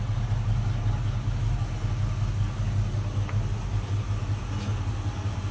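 A 1968 Ford Mustang's engine idling steadily, a low, even rumble.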